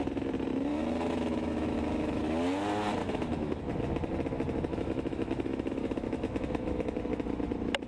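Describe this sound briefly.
Quad ATV engine running while riding an off-road trail. Its pitch holds steady at times and rises and falls with the throttle.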